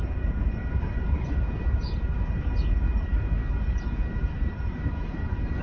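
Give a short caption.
Union Pacific intermodal freight train rolling past, with a steady low rumble of wheels on rail and many scattered squeaks and clicks.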